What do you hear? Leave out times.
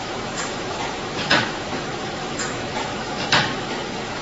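Wooden gear clock's wooden detent escapement, in a tourbillon cage, ticking steadily.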